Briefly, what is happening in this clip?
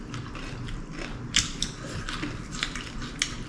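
People chewing and biting food during a meal, with irregular small crunches and clicks throughout.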